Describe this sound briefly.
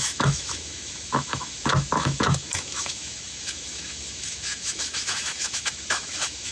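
Natural fingernails being filed or buffed.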